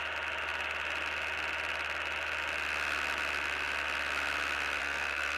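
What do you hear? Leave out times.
Diamond DA20 light aircraft's piston engine and propeller running at steady cruise power, heard from inside the cockpit as a loud, even drone with a constant high whine over a low hum.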